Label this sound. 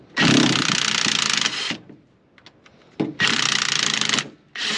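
impact wrench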